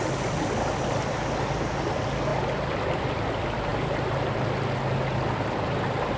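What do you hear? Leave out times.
Stream water running steadily.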